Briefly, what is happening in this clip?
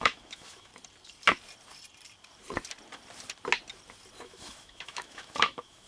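Wooden parts of a traditional hand loom knocking and clacking as the weaving is worked.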